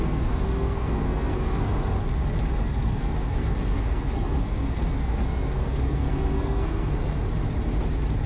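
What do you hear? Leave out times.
Inside the cabin of a 2009 Subaru WRX S on a wet track, its turbocharged flat-four engine rising and falling in pitch through braking, downshifts and acceleration, over a heavy low rumble of tyre and road noise from the wet surface.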